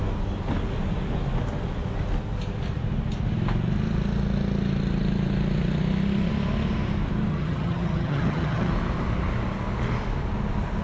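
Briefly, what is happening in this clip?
Steady motor-vehicle noise: a continuous low engine hum under road and traffic noise.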